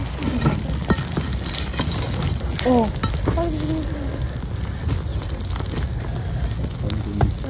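Glowing charcoal and slag crackling and sizzling in the opened mouth of a clay bloomery furnace while an iron rod pokes at the hot iron bloom, with a few sharp clicks.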